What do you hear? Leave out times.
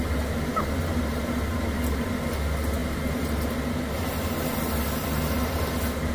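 Dishes being washed by hand at a kitchen sink: a few short clinks and knocks over a steady low mechanical hum.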